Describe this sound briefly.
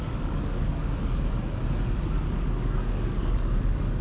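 Steady rumble of road traffic passing on a busy main road, with no distinct single vehicle standing out.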